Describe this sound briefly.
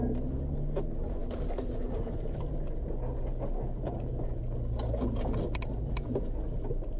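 4x4's engine running steadily as it drives slowly along a trail, heard from inside the vehicle, its pitch shifting a little now and then. Scattered knocks and rattles come through from the bumpy ground.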